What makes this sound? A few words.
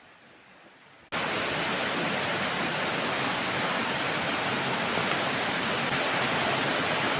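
noise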